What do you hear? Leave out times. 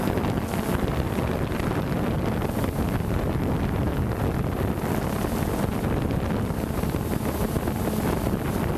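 DJI Phantom quadcopter's four electric motors and propellers humming steadily, picked up by the camera slung beneath it, mixed with wind rushing over the microphone.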